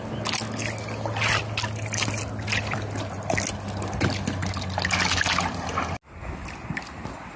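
Water lapping and trickling against the hull of a small wooden outrigger canoe, with scattered light knocks and clicks over a low steady hum. About two-thirds of the way through the sound cuts off abruptly and comes back quieter.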